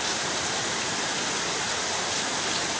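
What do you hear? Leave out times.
Heavy rain pouring down steadily: a dense, even hiss of falling water that holds the same level throughout.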